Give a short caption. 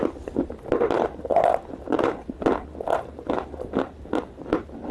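Dry, crisp crunching of a stick of eating chalk being bitten and chewed, close to the microphone. The sharp crunches come in clusters.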